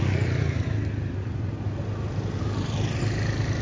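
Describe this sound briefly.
A motor vehicle's engine running steadily with a low hum.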